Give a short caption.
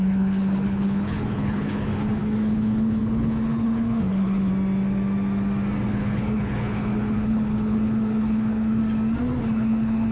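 Skoda Fabia R5 rally car's turbocharged 1.6-litre four-cylinder engine driven hard on gravel, heard from inside the cabin: held at a steady high pitch with brief dips at gear changes.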